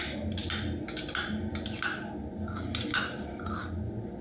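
A metal spoon clinking against a small glass jar of honey as honey is spooned out: a series of light, irregularly spaced clicks.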